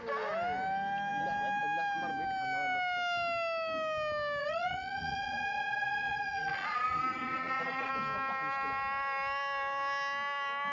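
A handheld megaphone sounding two long, held tones. The first sags slowly in pitch, scoops back up about four and a half seconds in, and breaks off a couple of seconds later. The second holds steady to the end.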